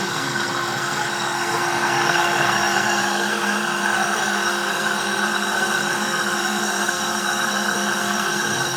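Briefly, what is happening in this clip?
High-speed spindle of a CNC 3040 desktop router.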